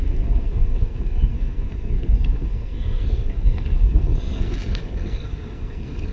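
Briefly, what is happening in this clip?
Wind buffeting the camera microphone.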